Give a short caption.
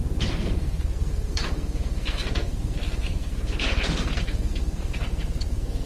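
Steady low electrical hum, with scattered short rustles and clicks over it.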